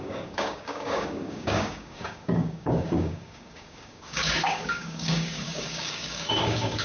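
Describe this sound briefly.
Dishes and utensils clattering.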